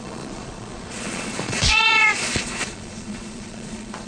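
A house cat meows once, a short call about two seconds in that rises and then falls slightly in pitch.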